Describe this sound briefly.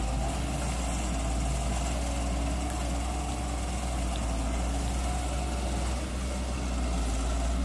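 Doosan DX140W wheeled excavator's diesel engine running steadily while the machine digs, with a few sharp knocks and clunks from time to time.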